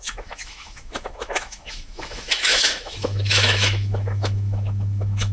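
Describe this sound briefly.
Close-miked mouth sounds of eating soft crepe-wrapped cakes: wet chewing, smacking and small clicks.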